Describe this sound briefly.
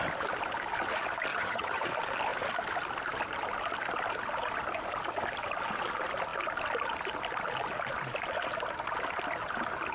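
Stream water running steadily through a metal gold sluice box, with an even trickling and rushing sound and a few faint clicks. The water is washing pay dirt that is slowly fed in from a shovel.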